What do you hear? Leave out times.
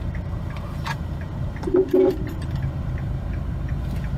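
Hyundai Accent diesel engine idling steadily, heard from inside the cabin as a low rumble.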